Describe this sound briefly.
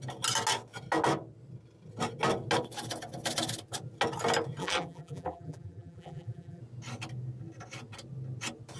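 Carpenter's pencil scratching lines onto a wooden board along a steel try square, with the square sliding and knocking against the wood in irregular scrapes and taps.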